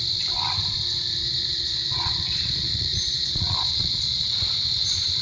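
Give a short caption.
Chorus of crickets and other insects, a steady high-pitched trill, with a low rumble underneath for the first part.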